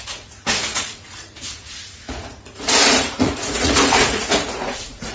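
Plastic and cardboard grocery packaging rustling, with a few light knocks as items are set down and picked up on a counter. The loudest rustle comes about two and a half seconds in.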